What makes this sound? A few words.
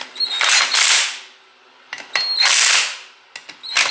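impact wrench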